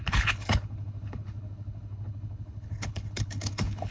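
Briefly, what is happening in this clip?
Scissors snipping through brown kraft cardstock, trimming a corner off a tag, with the card being handled.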